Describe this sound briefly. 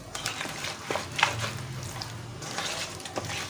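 A hand mixing fish steaks into a thick, wet masala marinade in a stainless steel bowl: irregular wet squelching and slapping.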